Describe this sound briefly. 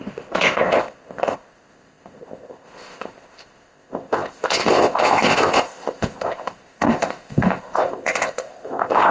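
Small makeup items clattering and knocking together as they are rummaged through and packed back into a makeup container. The sound comes in irregular bursts of clatter, with single clicks and knocks in between.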